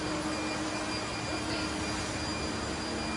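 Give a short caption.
Steady din of running machinery in a pump machining workshop: an even rushing noise with a constant low hum and a few high, steady tones.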